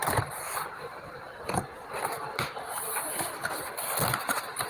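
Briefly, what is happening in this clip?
Cardboard shipping box being opened by hand: the flaps are pulled back and handled, with scattered scrapes and sharp knocks at irregular moments.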